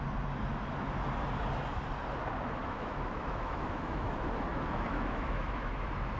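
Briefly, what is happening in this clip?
Steady running noise of a moving vehicle heard from aboard.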